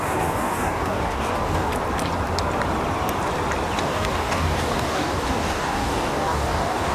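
A cat chewing and smacking on wet cat food close by: many small, irregular wet clicks over a steady background rush.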